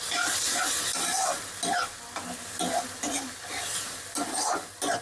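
Boiled black chickpeas frying in masala in a kadai, sizzling while a steel spoon stirs them, scraping against the pan in short irregular strokes. The sound stops abruptly at the end.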